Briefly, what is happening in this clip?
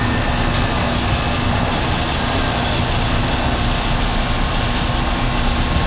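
A boat's engine running steadily under way, mixed with wind and water noise.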